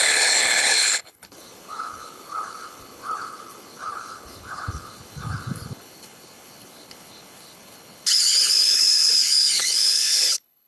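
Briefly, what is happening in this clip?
Handheld power tool whirring in short loud bursts, its high whine wavering in pitch.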